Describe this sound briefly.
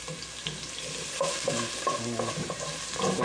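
Chopped garlic sizzling in hot vegetable oil in a non-stick pot.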